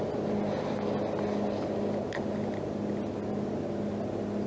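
A steady low mechanical hum, like a distant motor, with a single sharp click about two seconds in.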